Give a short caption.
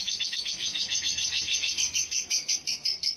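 Male lovebird chattering in the long, rapid, stuttering 'konslet' ngekek style, used as a lure sound to stir a male's breeding drive.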